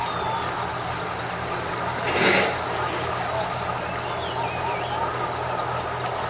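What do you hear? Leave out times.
Steady chorus of crickets, a high, rapidly pulsing trill.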